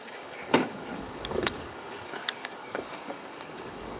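A quiet stretch with a few short, sharp clicks and knocks, about seven in all at irregular spacing, the strongest a little under a second in, over a faint steady hiss.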